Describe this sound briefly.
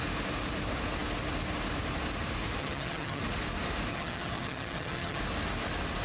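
Fire trucks' diesel engines running steadily, as pumpers supplying charged hoses and an aerial ladder's water stream.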